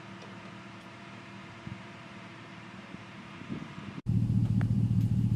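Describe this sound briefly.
A steady engine hum runs throughout.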